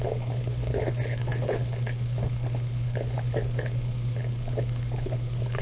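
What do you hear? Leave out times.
Trading cards being handled.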